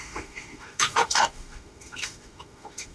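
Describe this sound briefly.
Eating sounds of someone chewing a mouthful of jjamppong noodles: scattered faint clicks and smacks.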